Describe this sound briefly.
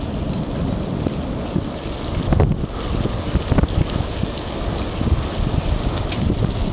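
Continuous rolling noise of a bicycle moving along an asphalt path, with wind rumbling on the microphone in irregular gusts.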